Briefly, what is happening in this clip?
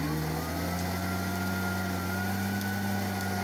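Tractor's diesel engine running steadily while driving a rotary tiller through wet paddy mud.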